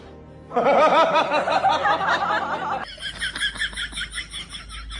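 A person laughing in quick, rapid pulses for a couple of seconds. It cuts off suddenly, and a quieter run of quick, high-pitched chirps follows, about five a second.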